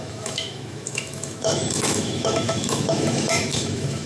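Thick cooked milk mixture being poured and scraped from a non-stick pan into a steel bowl, with a series of faint clicks and clinks of a utensil against the pan.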